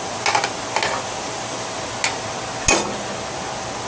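Metal spoon knocking against a metal cooking pot of gravy: four sharp clinks, the loudest, a heavier knock with a short ring, just under three seconds in.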